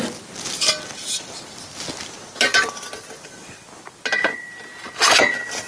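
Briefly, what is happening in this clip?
Metal leg poles of a tripod deer feeder clinking and knocking as the sections are handled and fitted together: a few faint taps.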